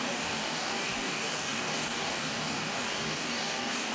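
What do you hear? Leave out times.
Steady, even rush of cabin noise on an Airbus A320 flight deck while taxiing: air-conditioning and ventilation airflow over the engines running at taxi power, unchanging throughout.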